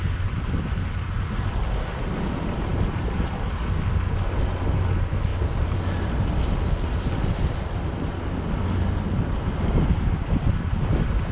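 Steady rushing of wind on the microphone of a camera riding on a moving bicycle, a heavy low rumble with no distinct events.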